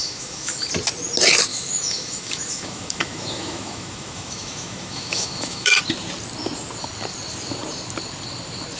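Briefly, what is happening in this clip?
Birds chirping in the background, with a few sharp taps.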